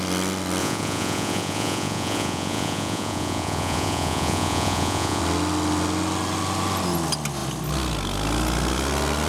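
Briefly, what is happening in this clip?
Metrac mountain tractor's engine running steadily as it drives across a steep meadow.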